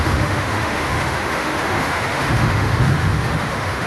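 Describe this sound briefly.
Hailstorm: rain and hailstones falling heavily and steadily, a dense even hiss.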